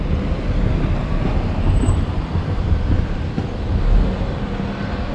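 Low, steady rumble of a motor vehicle engine, with faint street noise.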